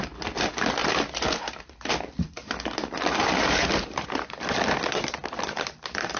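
Crinkling and rustling of snack packaging being handled, densest about three to four seconds in.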